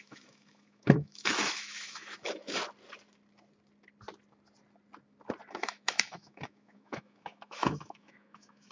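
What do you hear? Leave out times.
A sealed trading card box being unwrapped and opened by hand.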